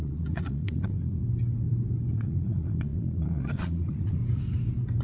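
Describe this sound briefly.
Cardboard-backed plastic blister packs being handled: scattered light clicks, crinkles and rustles over a steady low hum.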